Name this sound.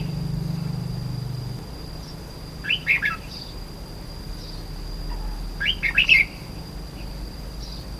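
bulbul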